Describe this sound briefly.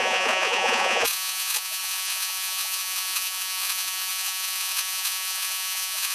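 Klutch metal-cutting bandsaw cutting through a flat steel strip, the blade giving a steady rasping hiss.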